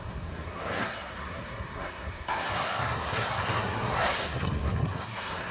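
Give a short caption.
Rally car engine revving hard as the car drives through.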